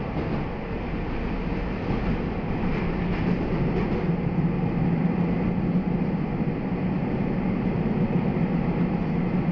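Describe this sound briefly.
Kobe Electric Railway electric train running along the track in a tunnel, heard from inside the rear cab: a steady rumble of wheels on rails.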